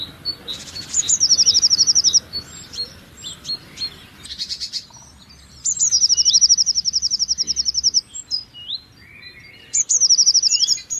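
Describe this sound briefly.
Blue tit singing.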